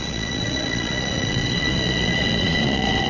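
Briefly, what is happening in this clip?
Metro train moving along the platform.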